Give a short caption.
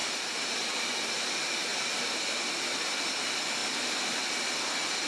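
Steady, loud rushing noise of distillery plant running in a still house, from fans, pumps or steam at the stills.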